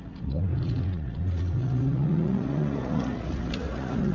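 1999 Ford Mustang SVT Cobra's 4.6-litre DOHC V8 launching hard from a standstill, heard inside the cabin. The engine note climbs, dips about a second in, climbs again, then dips near three seconds and levels off as the car gets under way.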